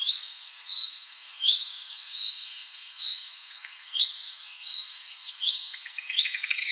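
Many birds calling over one another: short, high chirps that fall sharply in pitch, mixed with quick rattling trills.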